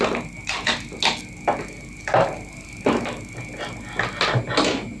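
Irregular light clicks and knocks of cables and small parts being handled on a workbench, about a dozen, the loudest a little over two seconds in, over a faint steady high whine.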